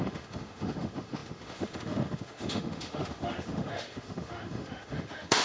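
A single sharp rifle shot near the end, over the steady rumble of wind on the microphone and faint voices at the range.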